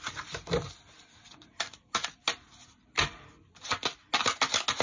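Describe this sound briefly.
A deck of oracle cards being shuffled by hand: a burst of quick card clicks, a quieter pause with a few taps.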